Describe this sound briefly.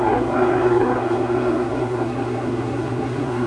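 Washing machine drum and belt pulley turning on a broken drum bearing.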